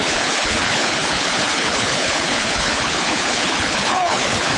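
Steady rush of flowing river water, an even hiss-like noise, with a short faint chirp-like call about three and a half seconds in.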